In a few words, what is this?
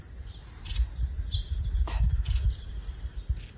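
bird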